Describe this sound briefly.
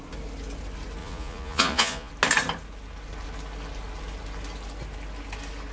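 Tteokbokki sauce simmering quietly in a frying pan, with a few sharp clacks and knocks as pieces of rice cake and other ingredients are dropped in and a utensil touches the pan.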